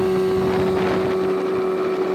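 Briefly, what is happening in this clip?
Outboard motor driving a jon boat at steady cruising speed, with an even engine note.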